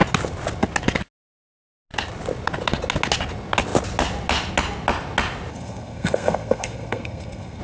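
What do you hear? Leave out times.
Bushcraft knife carving a wooden spoon blank: a quiet run of short, sharp cutting clicks as the blade bites into the wood.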